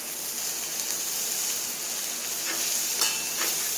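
Chopped onions sizzling steadily in mustard oil in a nonstick pan as they turn light brown. A steel spoon stirs and scrapes them a couple of times near the end.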